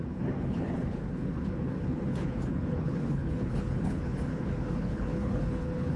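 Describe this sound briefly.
Metro train running on the rails: a steady rumble of the wheels with a faint, even motor hum.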